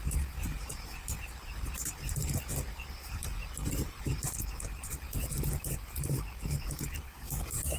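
Computer keyboard keys clicking in an irregular run of keystrokes as a terminal command is typed, over a low steady hum.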